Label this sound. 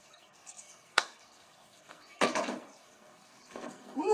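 putter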